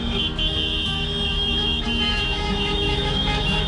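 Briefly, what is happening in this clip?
A procession of tractors driving slowly past close by, their diesel engines running, with horns tooting one after another throughout.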